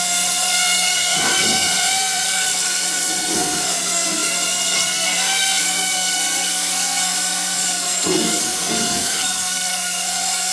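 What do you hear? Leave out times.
Hubsan H107D X4 mini quadcopter's four coreless motors and propellers whining in flight, the pitch wavering up and down. A few short thumps come through along the way.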